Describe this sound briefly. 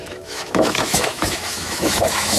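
Sheets of a large paper sketch pad being flipped and handled.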